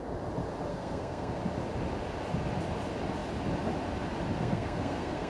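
Running noise of an ER2T electric multiple unit heard from inside its ER2R passenger coach under way: a steady, loud rumble of the wheels on the rails.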